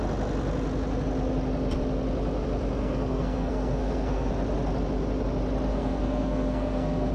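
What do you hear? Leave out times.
Deutz-Fahr tractor engine running steadily. It is first heard as a low hum from inside the cab.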